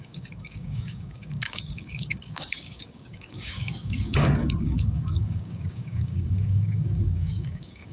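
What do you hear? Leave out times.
A beagle chewing a raw chicken breast bone, with wet chewing broken by irregular sharp crunches of the bone.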